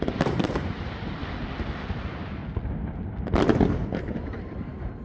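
Aerial fireworks display: shells bursting with sharp bangs, a group about half a second in and another cluster past the middle, with a steady crackling hiss between the bursts.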